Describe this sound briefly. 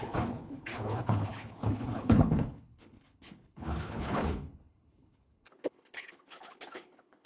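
Things being handled and shifted about in a workshop.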